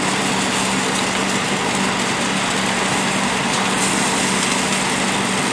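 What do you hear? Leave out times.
Oven running: a steady low hum under an even hiss.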